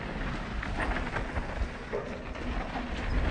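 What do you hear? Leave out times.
Mountain bike being ridden on a dirt trail: tyres crackling over dirt and stones and the bike rattling over bumps.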